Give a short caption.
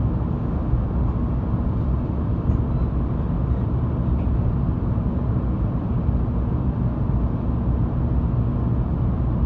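Steady low hum and rumble inside a car of an 800 series Shinkansen train, with a constant low drone and no change in level.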